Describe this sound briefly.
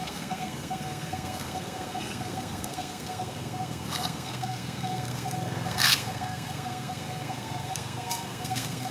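Macaques moving on dry leaf litter make scattered light rustles and taps.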